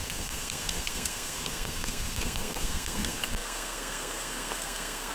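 Close-up eating: wet, crunchy chewing of tofu kimchi right at the microphone, a loose run of sharp clicks and crackles, with a short rising 'mm' hum, cutting off abruptly about three and a half seconds in.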